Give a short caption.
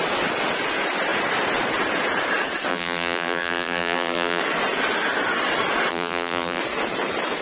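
Large table band saw running and cutting through old, weathered timber, a steady even noise.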